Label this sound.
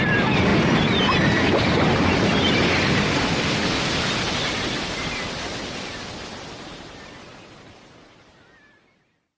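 ocean waves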